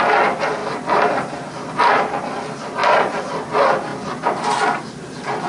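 Tip of a squeeze bottle of paint rubbing across a stretched canvas in a series of short, irregularly spaced strokes, the loudest about two and three seconds in.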